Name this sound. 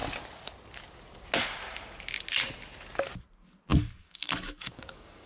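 hatchet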